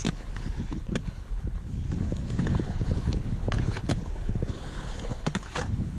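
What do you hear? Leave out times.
Aggressive inline skate wheels rolling over concrete with a steady rumble, broken by repeated sharp clacks of grinds and landings on ledges and rails.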